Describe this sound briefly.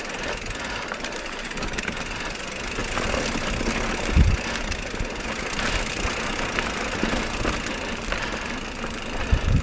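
Mountain bike ridden over a rough trail.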